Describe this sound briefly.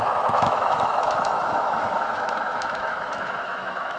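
Model-railway DCC sound.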